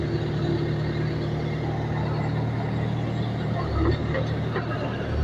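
Engine running steadily with a low, even drone that grows a little louder near the end.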